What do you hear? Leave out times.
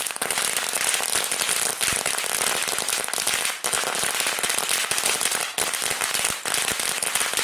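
A burning ground firecracker item going off in a fast, dense string of small bangs, too close together to count, at an even loudness without a break.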